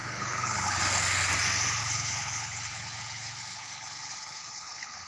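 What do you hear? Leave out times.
Motorcycle engine idling steadily close by. A vehicle passes.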